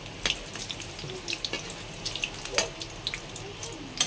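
Batter-coated stuffed green chillies (mirchi pakodas) frying in hot oil in a kadhai, a steady sizzle with many small crackling pops. A metal slotted spatula clinks against the pan three times.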